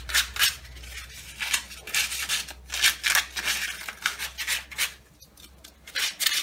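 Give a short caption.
A paper towel in a gloved hand wiping over an aluminium thumb screw and a swarf-covered lathe chuck: a quick run of faint, short brushing rasps over a low hum.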